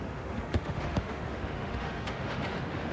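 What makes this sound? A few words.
wind noise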